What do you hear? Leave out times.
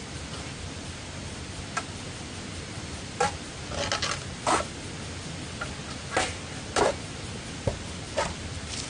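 Sharp knocks of a hand tool striking bamboo: scattered single blows.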